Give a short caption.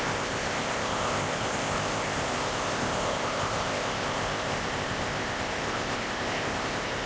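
Fast mountain river rushing over rocks in rapids, a steady even roar of water.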